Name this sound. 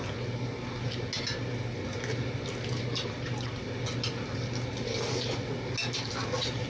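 cutlery on dishes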